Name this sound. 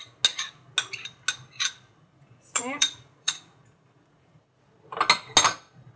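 spoon and bowl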